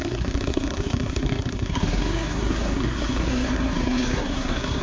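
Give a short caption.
ATV engines running under load on a trail ride, revving up and down so the pitch rises and falls.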